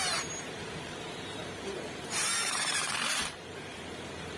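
Cordless drill/driver running in short bursts as it drives the gear-housing screws into an angle grinder. One run cuts off just after the start. Another, with a rapid clicking in it, lasts about a second from a little past two seconds in.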